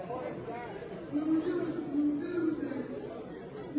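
Only speech: a voice amplified through a hall's sound system, words indistinct, with audience chatter underneath.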